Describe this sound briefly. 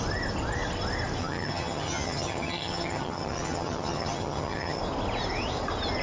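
Small birds chirping in short repeated calls over a steady background hiss, with a few brief clicks.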